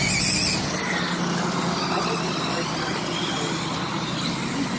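Electric RC off-road cars racing on a dirt track: faint motor whines rising in short runs over a steady background noise, with a louder high-pitched hiss in the first second.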